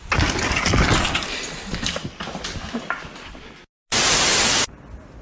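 A mountain-bike crash: a sudden impact less than half a second in, then a run of clattering knocks and scraping as rider and bike go down and slide through the dirt, dying away over about three seconds. After a brief dropout comes a short burst of loud, even static-like hiss.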